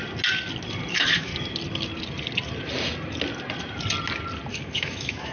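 Water from a plastic bottle with a trigger-spray head falling onto a potted seedling's soil, in irregular drips and small splashes.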